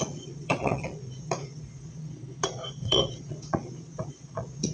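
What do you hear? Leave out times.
Metal spoon stirring in a glass mason-jar mug, clinking irregularly against the glass many times.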